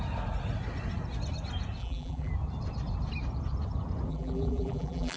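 A golf iron striking a ball off the tee: a single sharp click near the end, over a steady low background rumble.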